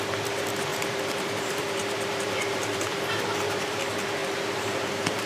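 Scissors snipping through black paper, faint crisp clicks scattered through and coming closer together near the end, over a steady background hum.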